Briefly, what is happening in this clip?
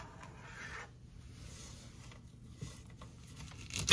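Chef's knife cutting through peeled pineapple on a plastic cutting board.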